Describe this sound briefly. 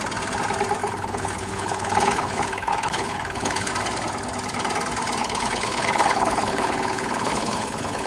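Electric herb-slicing machine running, its spinning blade disc chopping a woody stem into thin slices as it is fed down the chute. A steady, rapid clattering whir that swells briefly a few times.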